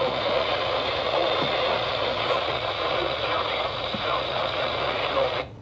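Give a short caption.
Weather radio receiver's speaker putting out a weak NOAA Weather Radio broadcast, mostly static hiss, a sign that the signal is fading.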